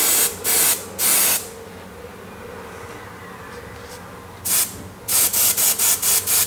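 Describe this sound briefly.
Airbrush spraying paint onto a crankbait blank in many short hissing bursts, in quick runs with a few brief pauses: light, gentle passes laying down a thin coat.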